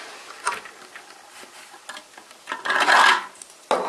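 Plastic building-brick model being handled: parts rubbing and clicking against each other. The loudest is a short rough rasping rub about two and a half seconds in, followed by a few knocks and scrapes near the end.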